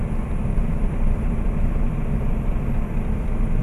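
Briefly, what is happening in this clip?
Steady cab noise of a tractor-trailer cruising down the highway: the diesel engine and tyre and road rumble, low and even throughout.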